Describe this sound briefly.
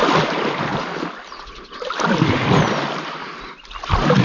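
Stand-up paddleboard paddle strokes in river water.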